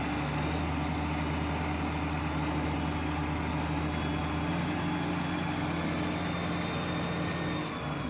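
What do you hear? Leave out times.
Diesel engine of a Foton wheel loader running as the machine drives about, its engine speed changing several times.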